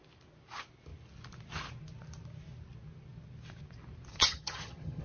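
Slime being squeezed and stretched by hand, giving irregular sticky pops and crackles, the sharpest pop about three-quarters of the way through.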